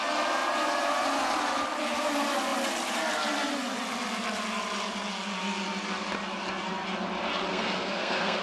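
A field of USAC midget race cars running at speed on a paved oval, several engines at once. Their pitches slide lower a few seconds in.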